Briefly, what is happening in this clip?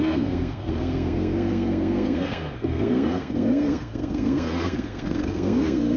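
Off-road dirt bike engine being ridden hard, its pitch rising and falling steadily with the throttle.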